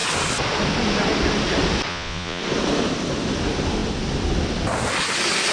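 Rushing water of the Dugdhdhara waterfall, a loud, steady noise, with an uneven low rumble of wind on the microphone over it.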